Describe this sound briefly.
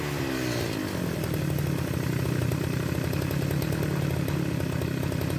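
Makita MEM302 two-stroke brush-cutter engine idling.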